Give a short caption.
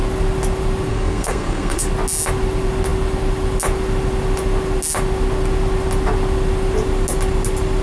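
TIG welder tacking thin steel body sheet.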